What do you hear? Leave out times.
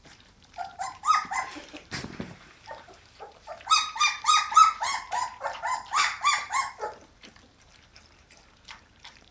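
Young puppies whining and squealing in four bouts of rapid, high-pitched cries that slide down in pitch.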